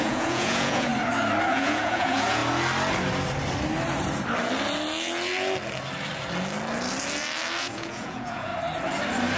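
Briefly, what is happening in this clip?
Cars drifting: engines revving, their pitch climbing and dropping again and again, over the steady screech and hiss of tyres skidding sideways on the pavement.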